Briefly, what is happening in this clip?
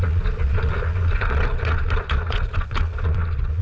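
Ford 7000 tractor towing an empty tipping trailer on a wet road: a steady low rumble from the tractor's diesel engine and the tyres, with frequent knocks and rattles from the trailer body, a few of them sharper.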